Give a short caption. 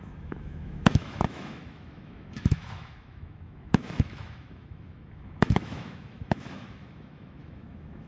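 Fireworks display.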